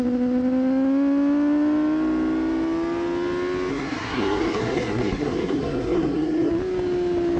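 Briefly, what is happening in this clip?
2016 Kawasaki ZX10R inline-four engine under way at track speed, heard from on the bike.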